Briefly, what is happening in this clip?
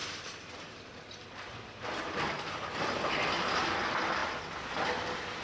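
Long-reach demolition excavator working on a concrete building.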